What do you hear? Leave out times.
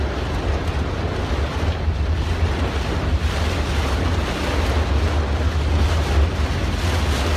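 Very heavy rain beating on a car's roof and windshield, heard from inside the cabin, steady throughout with a low rumble underneath.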